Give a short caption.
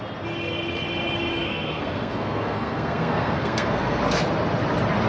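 City street traffic at night: a steady wash of road noise that grows steadily louder as a vehicle approaches.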